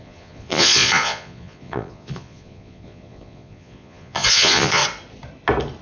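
A metal spoon scraping and clinking in a metal baking tin as cut strawberries are scooped out. There are three short scrapes, about half a second in, four seconds in and near the end.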